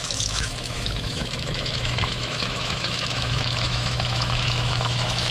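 Grouper roe frying in hot oil in a deep aluminium pan: a steady sizzle with dense crackling, over a low steady hum.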